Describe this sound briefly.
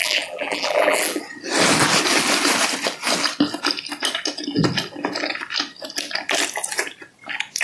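Close-miked wet chewing of beef fat and beef meatballs from a spicy broth, in irregular bursts, with a few sharp clicks of a wooden spoon against the bowl.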